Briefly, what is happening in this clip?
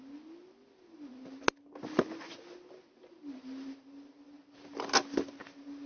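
Small clicks and rustles of wires and plastic spade connectors being handled while wiring a dash rocker switch.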